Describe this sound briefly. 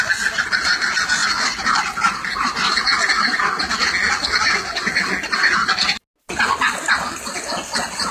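A large flock of domestic ducks quacking continuously, many overlapping calls at once.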